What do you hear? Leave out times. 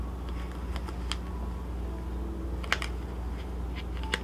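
A few faint clicks and taps of tarot cards being handled and laid down on a cloth-covered table, over a low steady hum.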